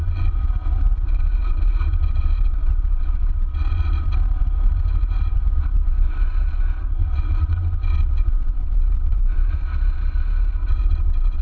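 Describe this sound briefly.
Off-road 4x4's engine running at low revs as the rig crawls a rough trail, heard from a camera mounted on its hood: a steady deep rumble with no change in pace.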